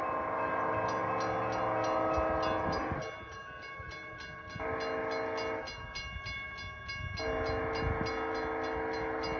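Amtrak locomotive's multi-tone air horn sounding the grade-crossing warning: a long blast, a short blast, then another long blast, the end of the standard long-long-short-long crossing signal. Under it, a railroad crossing warning bell rings at about four strikes a second.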